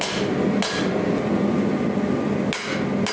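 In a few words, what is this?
hammer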